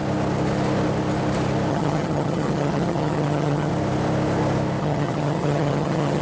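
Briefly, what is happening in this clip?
Detroit Diesel 6V92TA two-stroke V6 diesel running steadily while an MCI Classic transit bus is under way, heard from inside the passenger cabin, with road noise underneath. The engine note holds a steady pitch.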